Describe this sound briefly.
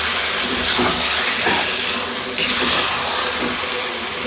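Soya chaap frying in oily tomato masala in a pan, sizzling and crackling as it is stirred with a spoon.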